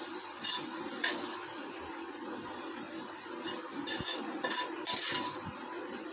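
A spoon scraping and clicking against a non-stick saucepan while diced fried carrot is scooped out into a fried pastry cup, with several separate strokes, the loudest about four and a half seconds in.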